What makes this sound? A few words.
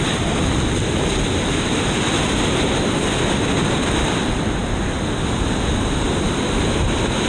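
ocean waves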